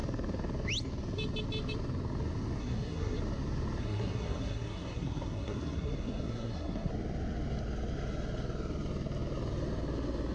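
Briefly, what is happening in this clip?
Motorcycle engine running while riding over a rough dirt track, heard from the rider's position.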